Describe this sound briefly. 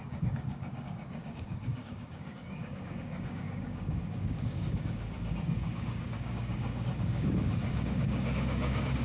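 Steam locomotive No. 88, an S&DJR 7F 2-8-0, working a passenger train under steam.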